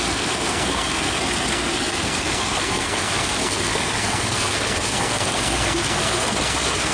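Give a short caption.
Small rocky stream running in shallow rapids over and around stones, a steady rushing burble.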